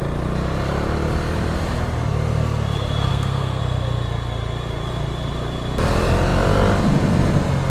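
Motorcycle engine running as the bike rides slowly along a city street. About six seconds in, the engine note changes and grows louder as it picks up.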